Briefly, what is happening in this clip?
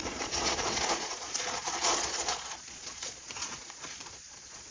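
Kitten scratching and raking pellet cat litter in a plastic litter box.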